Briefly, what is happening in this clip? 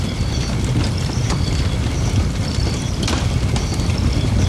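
Wood fire burning in a steel oil-drum fire barrel, with scattered crackles and pops over a low steady rumble.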